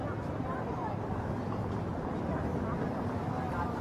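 Busy street ambience: indistinct chatter of passers-by over passing car traffic and a steady low rumble.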